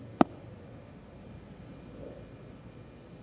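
A single sharp slap about half a second in: a 60-degree sand wedge striking the bunker sand just behind the ball in a short splash shot, the sole of the club slapping the sand and cutting across it.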